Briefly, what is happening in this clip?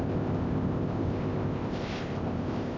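Motorboat under way: its engine hums steadily beneath wind buffeting the microphone and water rushing past the hull.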